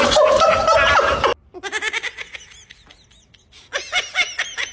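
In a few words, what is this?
laughter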